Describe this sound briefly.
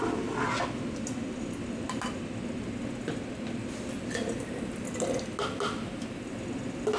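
Clinks and taps of a plastic measuring cup against a glass jar, with short pours of salt and water into the jar.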